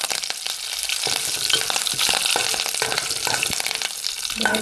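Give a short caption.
Mustard seeds, urad dal, dried red chillies and curry leaves sizzling and crackling in hot coconut oil in a steel pan: a tempering frying until it browns.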